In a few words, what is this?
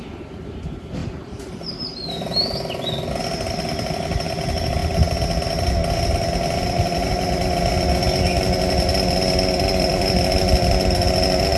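motor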